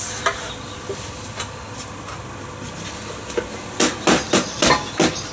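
Handling noise from parts being worked on: a few quiet seconds, then a quick run of five or six sharp light clicks and taps over about a second and a half near the end.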